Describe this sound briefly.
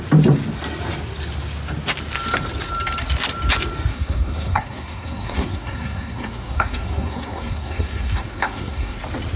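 Crickets or similar insects making a steady high-pitched drone.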